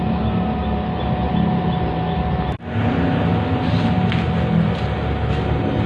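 Steady electric hum from a single-12-volt-battery converted electric bicycle's powered drive (voltage converter and brushless hub motor), with a thin steady whine over it; it drops out briefly a little before halfway.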